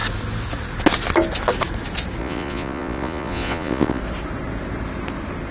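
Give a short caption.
Phone handling noise.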